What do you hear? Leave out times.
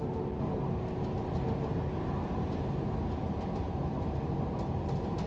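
Heuliez GX127 diesel midibus heard from on board while cruising at road speed: a steady rumble of engine and tyres with a high driveline whine that wavers slightly in pitch.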